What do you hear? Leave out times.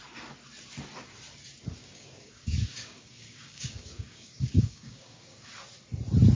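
Plastic needles of an artificial Christmas tree rustling and crackling as branches are bent and fluffed by hand, with scattered handling clicks. A few louder short sounds stand out.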